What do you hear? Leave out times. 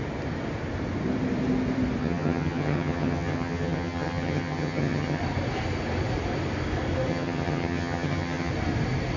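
Busy indoor concourse: a steady low rumble with voices in the background.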